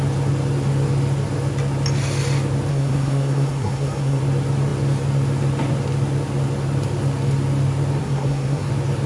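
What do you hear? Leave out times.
Chopped onion sizzling in oil in a non-stick frying pan while a spatula stirs it, with a few light clicks of the spatula against the pan. A loud, steady low machine hum runs underneath and is the loudest sound.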